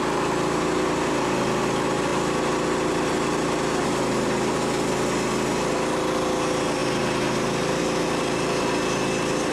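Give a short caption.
The engine of a Norwood HD38 portable band sawmill running at full throttle as the band blade cuts a hard walnut stump log.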